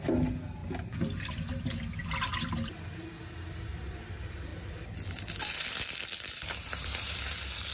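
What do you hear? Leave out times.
Food frying in hot oil in a pan.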